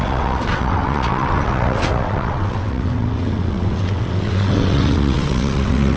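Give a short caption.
Roadside traffic.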